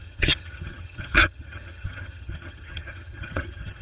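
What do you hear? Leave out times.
A runner's footsteps thudding steadily through tall grass.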